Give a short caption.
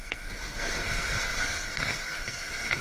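Shoes scuffing and tapping on the breakwall's stone blocks and concrete as a hiker climbs over them, giving irregular sharp clicks, over the wash of lake waves against the rocks.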